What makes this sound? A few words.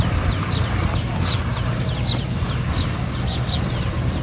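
bird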